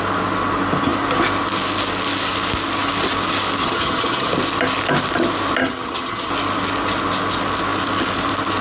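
Cut okra sizzling in oil in a nonstick pan, the sizzle growing louder about one and a half seconds in, as the just-salted okra gives off its moisture while it crisps. A wooden spatula stirs through it, with a few quick knocks and scrapes around the middle.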